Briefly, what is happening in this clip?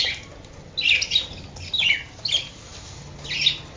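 Budgerigars chirping.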